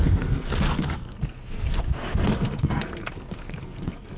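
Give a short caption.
Inflatable PVC boat being rowed: oars swishing and splashing in the water.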